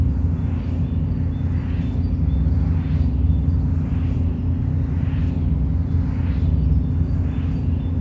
near Allrath, Germany - Windgenrator, sound on metal door into the tower
Wind generators are a green face of energy production in this area otherwise dominated by huge opencast brown coal mines and associated power stations. All are owned by the company RWE AG, one of the big five European energy companies. Each wind generator has different sound.